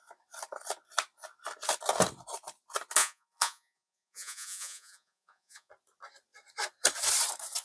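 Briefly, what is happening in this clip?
A Blu-ray case and its cardboard slipcover being handled: card and plastic rustle and slide in separate bursts, with a few sharp clicks from the plastic case.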